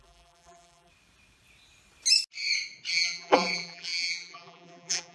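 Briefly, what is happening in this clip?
Ringneck parakeets calling with loud, harsh squawks in two bouts.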